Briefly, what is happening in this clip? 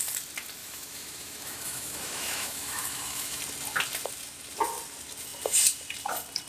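Thin beef slices sizzling on a grill plate in a steady hiss, with scattered small clicks and taps from chopsticks and eating.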